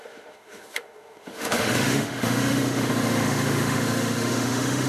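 1960 BSA A7's 497cc parallel-twin engine starting from cold on the choke. A click about a second in, then the engine catches, surges briefly, and settles into a steady idle.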